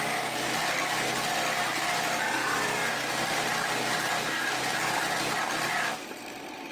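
Mini Max Proline, a small Pullmax-style reciprocating sheet-metal machine, running with its dies working the edge of an aluminum panel as it is fed through to fold a flange. The noise is steady, then drops off about six seconds in.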